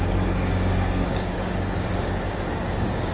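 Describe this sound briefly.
A heavy engine or machine running steadily, a low hum over a broad rush of noise.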